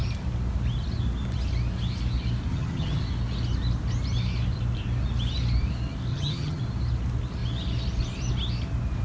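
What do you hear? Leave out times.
Small birds chirping and twittering throughout over a steady low outdoor rumble.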